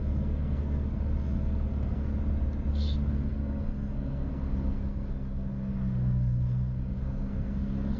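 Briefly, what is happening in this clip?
Car engine and road noise heard from inside a moving car.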